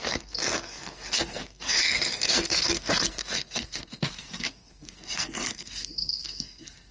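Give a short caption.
Hands scraping and rustling through dry soil and leaf litter in several bouts, digging out and pulling up termite mushrooms.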